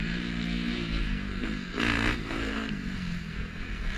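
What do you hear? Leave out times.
Honda 250 motocross bike's engine revving up and down as the rider works through the throttle and gears around the track, with wind rumble on the bike-mounted microphone.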